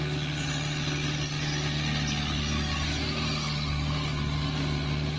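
Heavy truck engine running steadily: a constant low drone with hiss above it.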